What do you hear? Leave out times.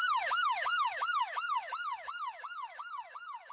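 A siren in yelp mode.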